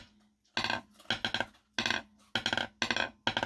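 Wooden craft sticks bounced on a wooden tabletop with alternating hands: clusters of two or three quick taps, each stroke bouncing, coming a little faster towards the end. It is the double-stroke bounce practised for a drum roll.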